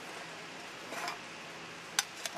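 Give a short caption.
Tin cans and a metal stove windscreen being lifted and set down, giving scattered metallic clinks and knocks.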